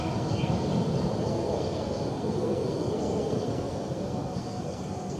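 Tram rolling away along its track, its low rumble slowly fading.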